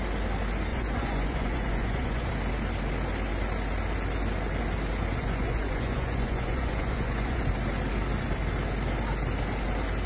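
Heavy engine of a truck-mounted recovery crane running steadily under the lift.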